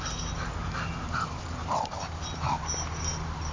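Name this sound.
bells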